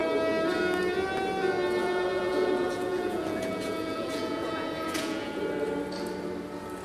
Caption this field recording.
Další nádražní ambient po dvou letech.